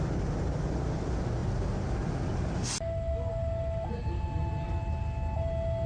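A passing train rumbles and hisses for about three seconds. After an abrupt cut, a level-crossing alarm sounds two steady tones, lower and higher, that alternate about every second and a half over a low rumble.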